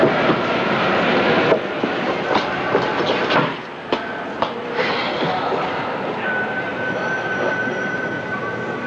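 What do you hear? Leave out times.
Steady rumbling airport-terminal background noise, with scattered clicks and faint voices.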